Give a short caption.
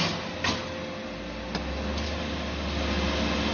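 Hydraulic metal-chip briquetting press running.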